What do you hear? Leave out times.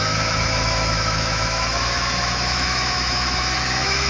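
A 1999 Ford Ranger's 2.5-litre four-cylinder engine idling steadily, heard close under the open hood.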